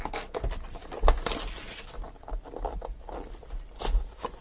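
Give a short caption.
Hands unpacking a box of trading cards: cardboard packaging and a gold foil pack wrapper crinkling and tearing open, with scattered sharp knocks of packaging on the table.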